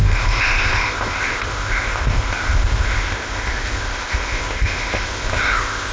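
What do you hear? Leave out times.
A climber's scuffing and shifting against granite, picked up by a helmet-mounted camera under a steady low rumble of wind.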